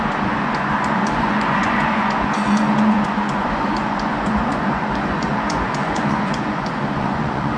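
Light, irregular clicks of typing on a smartphone's on-screen keyboard, over a steady background hum.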